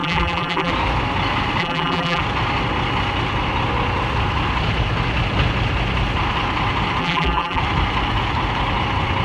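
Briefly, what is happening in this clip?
Fire ladder truck's diesel engine idling steadily with its aerial ladder raised, a constant low hum with a higher-pitched noise that swells and fades several times.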